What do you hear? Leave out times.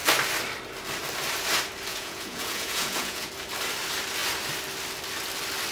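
Clear plastic wrapping crinkling and rustling as it is handled and pulled open around a new leather bag, with a few sharper crackles, over a faint steady hum.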